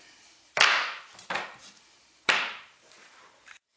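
Sharp knocks of plywood pieces handled on a workbench: a loud one about a second in, a lighter one just after, and another a second later, each ringing briefly.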